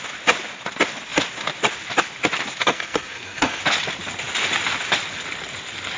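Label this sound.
machete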